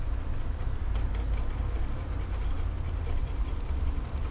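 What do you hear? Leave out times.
A stiff brush scrubbing across a printed circuit board, a light scratchy brushing over a steady low hum.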